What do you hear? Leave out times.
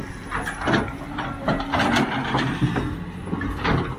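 Sumitomo 490 hydraulic excavator's diesel engine running steadily as its bucket digs into soil and rock, with irregular knocks and clicks of stones against the bucket.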